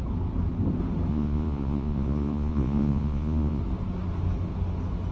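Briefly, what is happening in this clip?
Steady low rumble of a long-reach demolition excavator's engine and hydraulics working its crushing jaws on a concrete viaduct deck, muffled through a window.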